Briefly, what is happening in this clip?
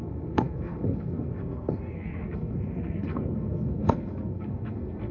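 Tennis rally: a tennis ball struck by rackets and bouncing on the court.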